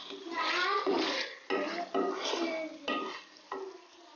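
Wooden spatula stirring and scraping chicken masala against the side of a metal pot, with the food frying. The scraping strokes come about twice a second and die away near the end.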